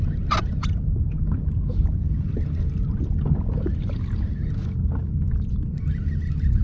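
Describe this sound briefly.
Water lapping and sloshing against a kayak hull over a steady low wind rumble.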